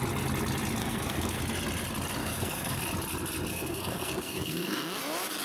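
Pontiac GTO V8 exhaust running steadily at idle, then revved near the end, its pitch climbing.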